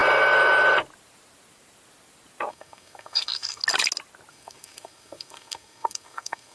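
A steady electric whine with a low hum, heard underwater, cuts off suddenly a little over half a second in; this is plausibly the thrusters of a Chasing Dory mini underwater drone. Then water splashes and drips around the camera as it breaks the surface, with a burst of splashing about three and a half seconds in and scattered drips after.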